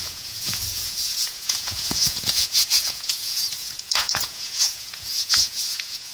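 Wet hands handling a metal flashlight just lifted out of a bowl of water: small drips and rubbing, with two sharp clicks close together about four seconds in.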